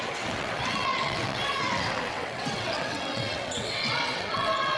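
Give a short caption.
Basketball game in a gymnasium: a ball bouncing on the hardwood court amid many overlapping crowd and player voices, echoing in the large hall.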